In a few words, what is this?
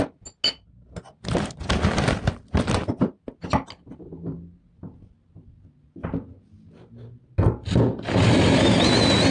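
drill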